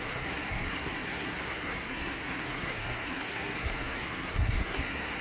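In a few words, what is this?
background noise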